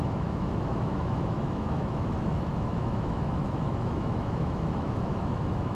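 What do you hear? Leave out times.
Steady cabin noise inside an Embraer ERJ-145 regional jet with its Rolls-Royce AE 3007 turbofans running: an even low rumble with faint steady whining tones above it.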